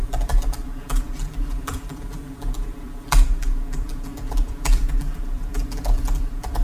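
Computer keyboard typing: irregular clicking keystrokes, with one harder key strike nearly three and a half seconds in, over a steady low hum.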